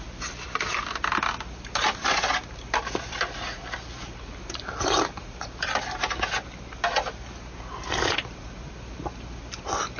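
A person slurping hot-pot broth from a spoon: a series of short, irregular sips, the loudest about four and a half seconds in.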